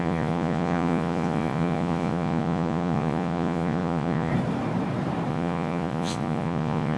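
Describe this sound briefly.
Steady road and engine noise heard inside a moving car's cabin.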